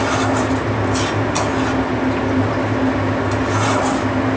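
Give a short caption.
Spatula scraping and stirring poppy-seed and green-chili paste frying in a kadai, in repeated rasping strokes against the pan, over a steady low hum.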